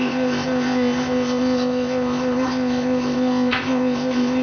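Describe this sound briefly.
Valve seat cutting machine running with a steady, even hum as the valve seats of a Chrysler 440 big-block cylinder head are cut.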